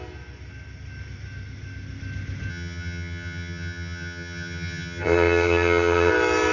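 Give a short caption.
Amtrak diesel locomotive approaching and sounding its horn for a grade crossing.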